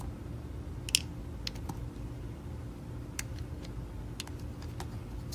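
Utility knife blade shaving thin curls off the edge of a clear glycerin soap bar: about a dozen crisp, sharp clicks at irregular intervals, the loudest about a second in, over a faint steady low hum.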